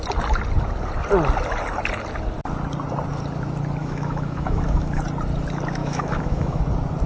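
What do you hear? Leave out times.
Sea water sloshing and splashing around a wading fisherman as he handles fish and hauls a gillnet in the surf, with a low wind rumble on the microphone and scattered small splashes and clicks.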